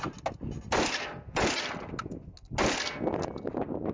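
Four loud gunshots at close range, fired at irregular intervals over about three and a half seconds, each trailing off briefly.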